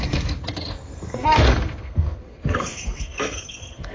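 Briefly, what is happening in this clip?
Handling noise from a phone's microphone rubbing and bumping against clothing or a hand: rumbling, scraping and knocks.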